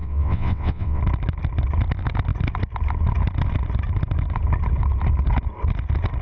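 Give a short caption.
Wind buffeting the microphone of a camera mounted on a mountain bike's handlebars, a continuous heavy rumble, with frequent rattles and knocks from the bike jolting over the rough dirt trail.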